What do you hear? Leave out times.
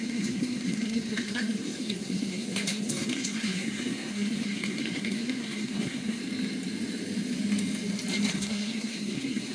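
Raw potato strips sizzling and crackling in hot oil in an aluminium pot as chips fry, with frequent small pops.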